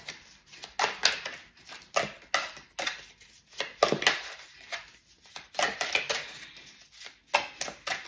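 Tarot cards being shuffled and handled: an irregular run of short snaps and rustles.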